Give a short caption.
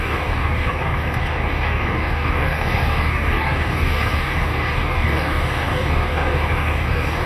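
DD14 diesel-hydraulic rotary snowplow locomotive at work clearing snow from the track: a steady engine and rotary-blower rumble with a thin steady hum over it. It grows louder as the machine comes closer.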